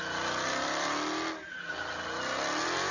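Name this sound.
car engine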